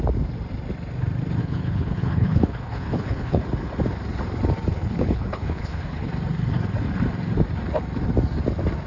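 Motorcycle engine running while riding along a rough dirt road, with frequent short knocks from the bumps.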